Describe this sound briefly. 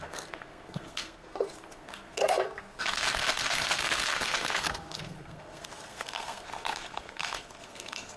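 Dishes and metal utensils being handled: a series of sharp clicks, knocks and clinks.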